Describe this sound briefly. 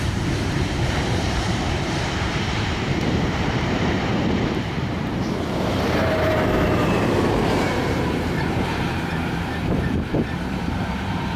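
Jet airliner engines at takeoff thrust, one aircraft after another (a large twin-jet, a four-engined KLM Boeing 747-400, a KLM Boeing 737): a continuous deep rumble.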